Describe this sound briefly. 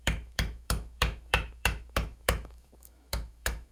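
A plumper, a hammer-like hollowing tool, striking rapidly and steadily into the bowl of a wooden spoon to hollow it and dig out a dark flaw in the wood. The strikes come in runs.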